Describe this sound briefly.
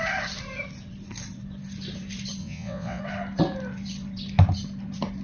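Instant noodles being slurped and chewed off chopsticks.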